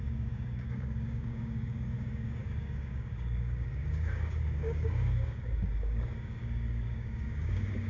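Lifted Ford Explorer rock crawler's V8 engine running at low revs as the truck crawls over rocks, the engine note swelling as throttle is added about halfway through and again near the end.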